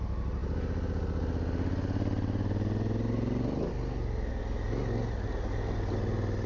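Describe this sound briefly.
Honda Africa Twin's parallel-twin engine under way up a rough dirt track.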